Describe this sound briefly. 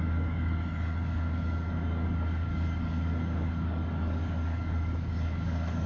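GE 80-ton diesel-electric switcher locomotive on the move.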